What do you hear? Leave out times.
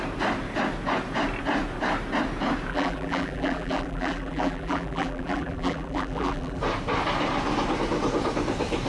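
Colliery saddle-tank steam locomotive working hard.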